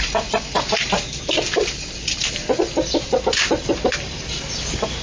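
Aseel fighting rooster clucking in quick runs of short clucks, several a second, with brief pauses between the runs.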